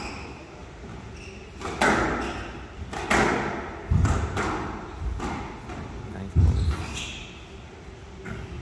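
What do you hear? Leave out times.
A squash rally.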